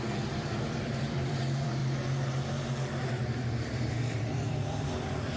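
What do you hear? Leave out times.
Several USRA B-Modified dirt-track race cars' V8 engines running hard at racing speed, a loud steady drone as the pack passes the grandstand.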